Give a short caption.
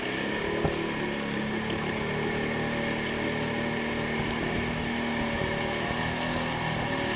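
Arctic Cat 700 ATV engine running hard under load as the wheels spin in deep mud.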